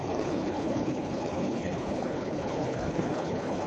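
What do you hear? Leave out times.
Vintage R33/R38 subway cars running at speed on elevated track, heard from inside the car: a steady rumble of steel wheels on rail with clickety-clack over the rail joints.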